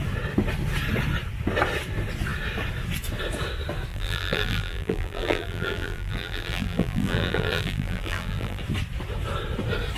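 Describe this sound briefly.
A man breathing hard as he moves stooped through a low, narrow tunnel, with irregular scuffing and rustling of his steps and clothing close to the microphone over a steady low rumble.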